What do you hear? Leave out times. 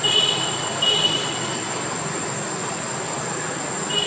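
Steady high-pitched insect drone.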